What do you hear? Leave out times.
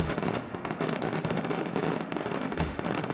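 Daytime fireworks barrage: a dense, unbroken rattle of rapid firecracker bangs, with a few deeper booms standing out over it.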